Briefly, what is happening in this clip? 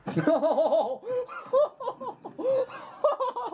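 A man laughing hard.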